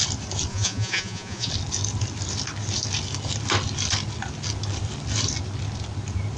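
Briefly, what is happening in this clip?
Close-miked eating.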